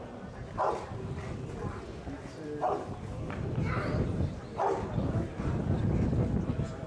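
Rottweiler barking while it guards a helper in IPO protection work: about five short, sharp barks spaced one to two seconds apart.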